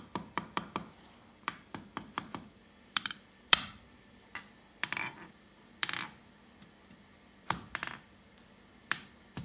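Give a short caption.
Light hammer taps on hot steel against an anvil, many irregular ringing strikes, as the buckle tongue is bent around the buckle frame.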